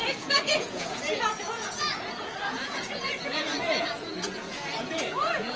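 Chatter of several voices talking over one another, high children's voices among them.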